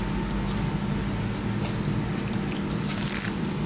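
Chewing a bite of sub sandwich, soft mouth sounds. About three seconds in comes a short crinkle, likely the sandwich's paper wrapper as the sub is set down. A steady low hum runs underneath.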